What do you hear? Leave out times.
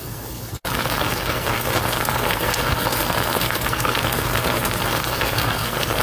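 A pot of sorrel (roselle calyces) boiling hard, with steady bubbling and popping.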